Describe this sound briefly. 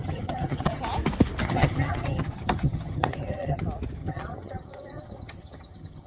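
A horse's hoofbeats on the sand footing of a riding arena, over a low outdoor rumble. A woman calls out now and then.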